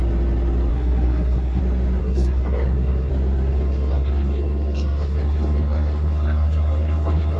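Steady road noise inside a moving vehicle's cabin at highway speed: a loud, low drone of engine and tyres, with a few humming tones above it that shift slightly in pitch.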